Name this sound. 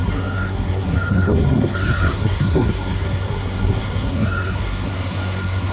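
reversing alarm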